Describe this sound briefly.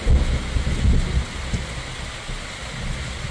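Steady heavy rain with thunder.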